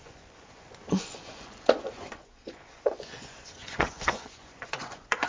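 Objects being picked up, moved and set down on a tabletop: a handful of light, separate knocks and clunks, the loudest about a second in.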